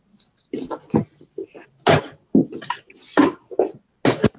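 Handling noise as a handheld camera and a small canvas are moved about on a wooden easel: irregular knocks, clicks and rubbing, with two sharper knocks about halfway and near the end.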